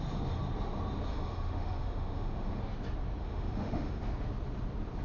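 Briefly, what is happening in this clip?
Toronto TTC Line 2 subway train running along the track, a steady heavy rumble heard from inside the car.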